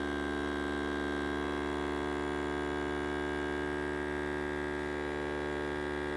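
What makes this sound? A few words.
vacuum pump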